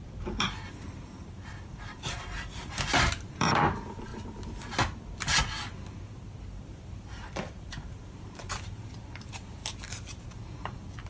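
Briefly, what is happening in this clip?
A spoon scraping and knocking inside an MRE food pouch and against a plastic bowl as beef goulash is scooped out.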